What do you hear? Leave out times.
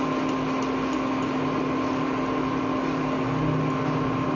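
A steady electrical appliance hum with a low and a higher held tone over a faint hiss, with a few faint light clicks scattered through.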